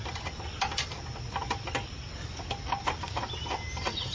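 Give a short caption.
Ratchet wrench clicking in short, irregular runs as the shroud bolts are backed out of a small Briggs & Stratton engine.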